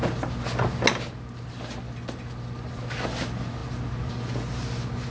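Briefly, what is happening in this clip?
Handling noise at a hospital bed as a sheet is drawn over the resident: soft rustling of bedding with a few sharp knocks.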